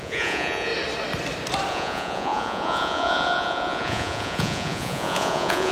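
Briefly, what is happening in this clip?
Futsal ball being kicked and bouncing on a hard indoor court, a few sharp impacts that echo in a large hall, among shouts and talk from players and spectators.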